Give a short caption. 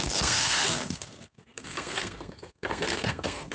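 Candy wrappers of plastic and foil being crinkled and torn open by hand.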